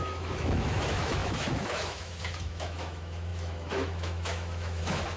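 Excavator's diesel engine running steadily while its arm tears into a mobile home's wall, with crunching, cracking and snapping of wood framing, siding and panelling and debris clattering down, starting about half a second in.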